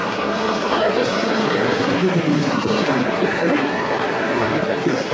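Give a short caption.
Mountain coaster carts and track running in the loading station: a steady mechanical rattle and rumble with scattered squeaks and a few sharp clicks, voices underneath.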